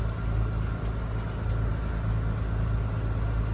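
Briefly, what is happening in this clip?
A Fleming motor yacht's diesel engines drone steadily, heard from the helm as the boat cruises at low speed.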